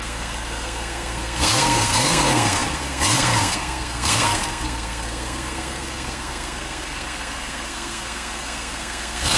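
1993 Corvette's 350 LT1 V8 idling through its dual exhaust, blipped four times in quick succession about one and a half seconds in, each rev rising and falling straight back to idle. One short, sharp blip follows near the end.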